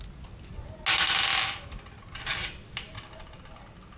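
A short burst of rapid metallic clicking and rattling from a miniature metal model bicycle being handled. It starts about a second in and fades out in under a second, with a couple of fainter clicks after it.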